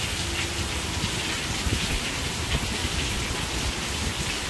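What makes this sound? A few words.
rain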